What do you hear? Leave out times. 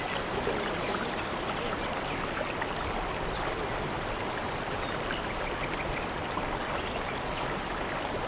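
Steady rush of a mountain stream's running water, with faint short high chirps here and there.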